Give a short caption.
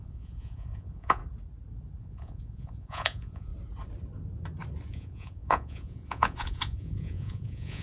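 Metal parts clicking and knocking as a motor bracket and crank arm are fitted by hand at a bicycle's bottom bracket.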